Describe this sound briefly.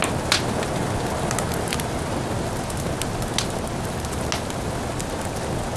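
Wood fire crackling in a fireplace: irregular sharp pops and snaps.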